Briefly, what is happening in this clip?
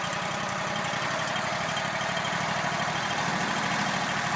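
Wood-Mizer LT35 portable sawmill at work.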